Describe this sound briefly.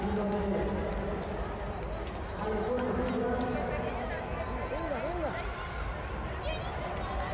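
Crowd of spectators in an indoor arena, a steady babble of overlapping voices with scattered calls and shouts, echoing in the hall.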